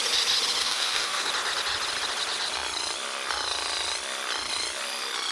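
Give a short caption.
MUSASHI WE-700 corded electric weeding vibrator running with its vibrating blade in the soil, a steady buzz with a high, wavering whine.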